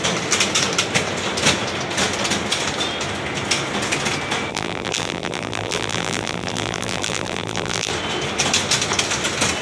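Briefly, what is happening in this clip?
Many computer keyboards being typed on at once: a dense, irregular clatter of keystrokes.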